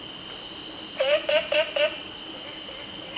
Stream, Frog Sound, On the bridge, late at night
Zoom H2n MS+XY
Nantou County, Taiwan, 14 July